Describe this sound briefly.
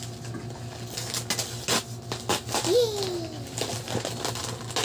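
Gift-wrapping paper being torn and crumpled by hand: irregular rips, rustles and crinkles, some sharp and loud, over a faint steady low hum.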